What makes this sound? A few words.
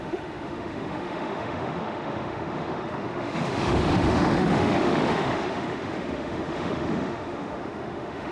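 ocean waves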